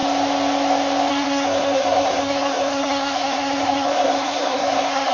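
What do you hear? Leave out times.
Hand-held stick blender running with a steady motor whine while emulsifying mayonnaise as oil is poured in.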